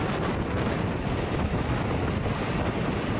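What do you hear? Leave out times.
Wind rushing over the microphone of a camera on a motor scooter riding at about 45–50 km/h, a loud, steady buffeting that covers the engine and road noise.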